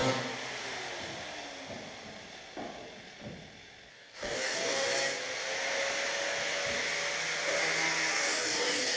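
Handheld grinder with a cut-off wheel cutting the steel sheet metal of a rusty car quarter panel. It lets off and winds down with a falling pitch, then starts again sharply about four and a half seconds in and cuts steadily.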